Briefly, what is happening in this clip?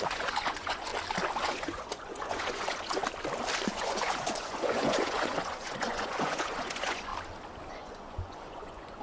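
Golden retrievers splashing through a shallow, fast-flowing stream, with the rush of the current.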